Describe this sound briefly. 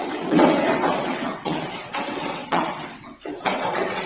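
Wooden spatula scraping fried paneer cubes off a plate into a pan of sauce and stirring them, with irregular scrapes and clatters against the plate and pan.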